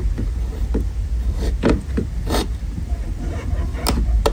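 Tiny knife slicing through a small cucumber onto a thin plastic cutting board: faint, irregular crisp cuts and clicks, about eight or nine in all, the loudest about two seconds in.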